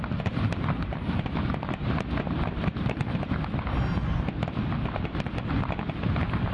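Fireworks finale: aerial shells bursting in rapid succession, a dense, continuous barrage of booms and crackles, many a second with no pause.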